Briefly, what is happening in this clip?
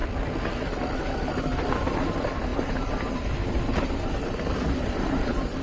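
Yeti SB165 full-suspension mountain bike rolling fast down a rocky dirt trail: tyres crunching over gravel with a steady rumble, and the bike rattling, with a few sharp clacks as it hits rocks.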